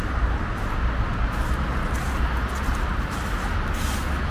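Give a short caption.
Steady city road traffic, cars passing.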